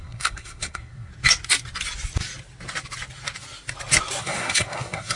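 Hands working the plastic casing and internal parts of a router apart: a handful of sharp plastic clicks spaced irregularly, with light scraping and rubbing between them.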